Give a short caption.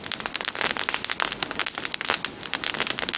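Wood campfire crackling, with a steady stream of quick pops and snaps.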